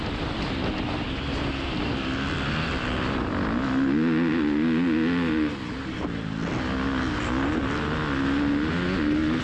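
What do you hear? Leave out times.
Motocross bike engine being ridden hard, revving up and dropping back again and again as the rider accelerates, shifts and rolls off.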